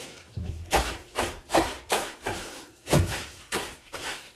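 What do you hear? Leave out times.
Broom sweeping dry debris and rat droppings across a bus floor: a string of short, repeated strokes with a few longer sweeps.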